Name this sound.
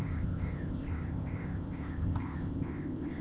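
animal call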